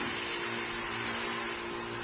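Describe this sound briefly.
Motorised sprayer pump running with a steady whine, and the hiss of the nozzle spraying a fine mist of liquid nutrient over the seedlings.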